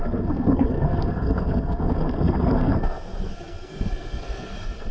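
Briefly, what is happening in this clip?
Scuba diver breathing underwater through a regulator: a hissing inhalation with a faint whistling tone alternates with the low rumble of exhaled bubbles.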